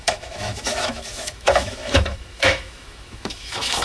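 A thin 3D-printed plastic sheet and a printer's spring-steel print sheet being handled: rubbing and rustling, broken by about five sharp clacks and snaps, the loudest about two and a half seconds in.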